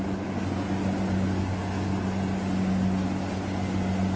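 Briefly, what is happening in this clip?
Rice combine harvester's diesel engine running steadily under load while it cuts and threshes rice.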